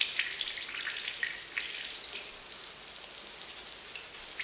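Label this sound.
dripping water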